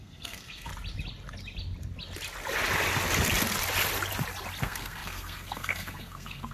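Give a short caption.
Cast net being hauled out of the water over the side of a wooden boat: water splashing and dripping off the mesh in repeated bursts.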